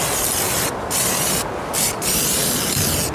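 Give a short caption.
Aerosol spray-paint can spraying black paint in long steady hisses.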